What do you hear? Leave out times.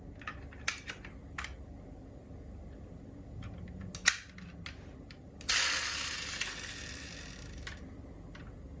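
Small sharp clicks and taps of diecast model cars being handled, with parts snapping open and shut.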